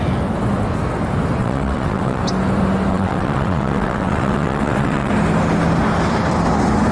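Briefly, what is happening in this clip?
Outdoor background of road traffic.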